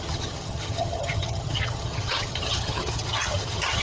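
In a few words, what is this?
footsteps in leaves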